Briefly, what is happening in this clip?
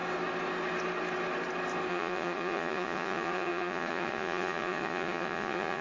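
Electric potter's wheel running at a constant speed.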